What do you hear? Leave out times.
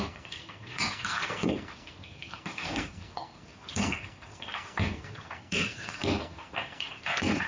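Wire potato masher working boiled potatoes with butter and lard in a stainless steel pot.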